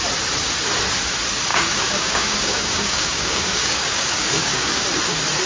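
Steady rushing noise of a low-flowing waterfall, with a sharp click a little under two seconds in and a fainter one just after.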